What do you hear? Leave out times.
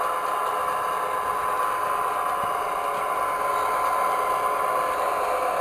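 Soundtraxx Tsunami TSU-750 sound decoder playing a twin EMD 567 diesel engine sound through a small laptop speaker, running steadily with a thin sound that has little bass.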